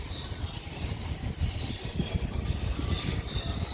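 Uneven low outdoor rumble with faint, short bird chirps scattered through it.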